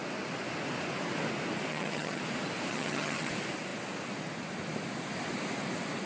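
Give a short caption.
Sea surf breaking over rocks.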